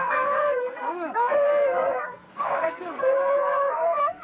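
A pack of deer hounds barking and bawling, several dogs giving voice at once: short arching barks over longer drawn-out bays, with a brief lull about halfway through.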